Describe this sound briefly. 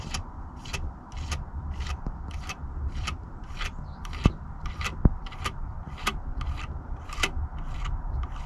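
Hand tool working on a bike's pivot bearings: a short scrape.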